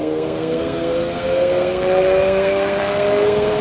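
Sport motorcycle engine pulling steadily under throttle, its note rising slowly as the bike speeds up, with a brief break in the note near the end like a gear change. Wind rush runs underneath.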